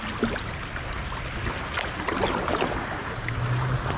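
Water swishing and lapping against a plastic kayak hull as it is paddled down a flowing river, with a few sharp ticks about two seconds apart.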